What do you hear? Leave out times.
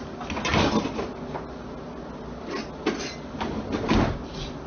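Household handling sounds at a kitchen counter: a few light knocks and clatters as a tub, its lid and a utensil are picked up and set down.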